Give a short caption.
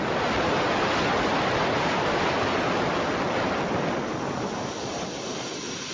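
Electric hand drill boring a hole through a wooden knife-handle scale: a steady high motor whine over the rasp of the bit cutting wood.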